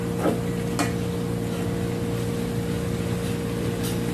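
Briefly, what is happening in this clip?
A cooking utensil stirring and tossing bamboo shoot strips and meat in a stainless steel pot, with irregular clinks and scrapes of metal against the pot coming in clusters. A steady low hum runs underneath.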